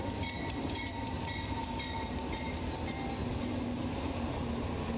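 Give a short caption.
Freight train of boxcars rolling past close by, a steady rumble with wheels clattering over the rail joints.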